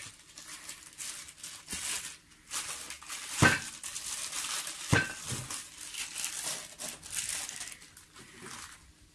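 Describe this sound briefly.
Clear plastic film crinkling and rustling as it is unwrapped from an eyepiece. Scattered sharp clicks and knocks come from a hard plastic screw-top case being handled and set down.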